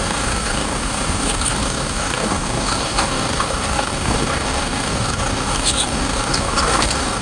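Small songbirds chirping in a bird-feeder video played through computer speakers: a few short, faint, high chirps, some in quick pairs, over a steady low hiss.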